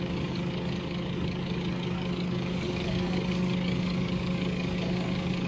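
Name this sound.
bus engine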